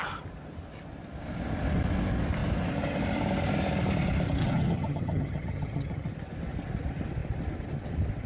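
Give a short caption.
Small engine of a Lamborghini Countach-style microcar running as it drives off, revving up and down several times with rising and falling pitch.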